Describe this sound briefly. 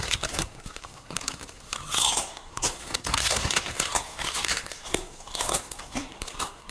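Close-up eating sounds of a person biting and chewing crunchy Balaji potato chips: dense, irregular crunching.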